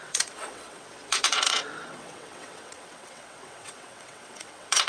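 Small hard plastic parts of a Beyblade kit clicking and snapping as they are twisted off their plastic runner. There is one click about a third of a second in, a louder snap with a brief rattle just over a second in, and another quick cluster of clicks near the end.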